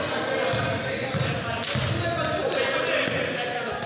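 A basketball bouncing on a gym floor in a pickup game, a few dull thumps about a second in, with a sharper knock a little before the two-second mark. Players' voices echo in the large hall.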